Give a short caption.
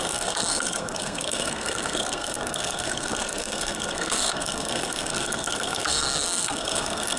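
Fishing reel being cranked steadily with its gears ticking, as a hooked fish is reeled in on a bent rod.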